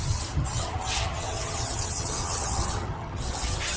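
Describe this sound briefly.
Aerosol spray paint can spraying onto a concrete wall.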